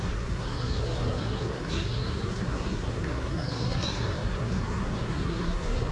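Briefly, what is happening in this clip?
Steady rain.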